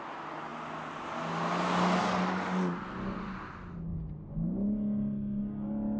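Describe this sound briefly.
BMW G80 M3's twin-turbo 3.0-litre inline-six: the car approaches and passes.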